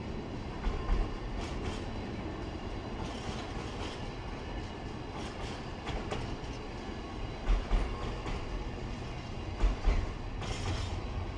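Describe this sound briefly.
Container freight train's wagons rolling past: a steady low rumble of wheels on rail, with repeated sharp clicks and clacks as the wheelsets pass over rail joints.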